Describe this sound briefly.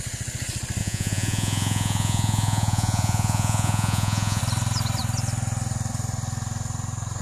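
Rural ambience with a steady high-pitched insect drone and a few bird chirps.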